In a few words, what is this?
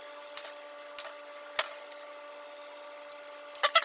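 resistor leads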